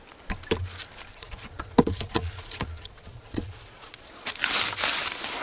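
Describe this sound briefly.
Short pine log sections being set down and knocked against one another and against the log frame: irregular hollow wooden knocks throughout. Dry leaves rustle and crunch underfoot.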